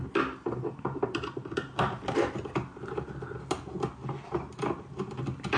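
Screwdriver taking out the screws that hold the solenoid valve in a Triton Enrich electric shower's plastic housing: irregular small clicks, scrapes and knocks of metal and plastic, a few of them sharper.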